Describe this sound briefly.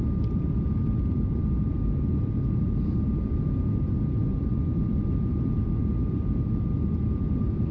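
Jet airliner cabin noise while the aircraft climbs out after takeoff: a steady low rumble of the engines and airflow, with a thin steady high whine on top.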